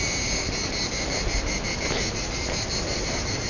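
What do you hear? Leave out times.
Steady chorus of chirping insects: a fast, even pulsing trill sounding at several pitches at once, with a few faint soft thumps.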